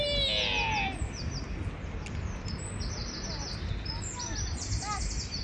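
A cat meows once, a drawn-out call that rises and falls in the first second, over small birds chirping high and repeatedly in the trees. A shorter, fainter call follows about five seconds in.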